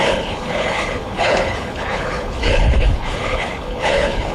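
Cyclist breathing hard on a steep climb, a heavy breath about every second and a half, four in all.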